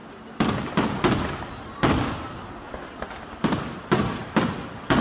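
Fireworks display: aerial shells bursting in a quick, uneven series of about seven loud bangs, each fading out in a rumbling tail.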